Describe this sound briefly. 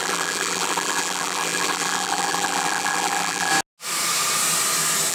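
Dyson Cinetic Big Ball Animal cylinder vacuum cleaner running steadily with its turbo tool pushed over a laminate hard floor: a loud rush of airflow with a faint motor whine.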